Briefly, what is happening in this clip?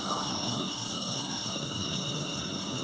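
Steady high chorus of night insects.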